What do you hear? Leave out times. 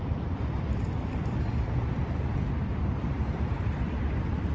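Steady low hum of highway traffic, with no distinct events standing out.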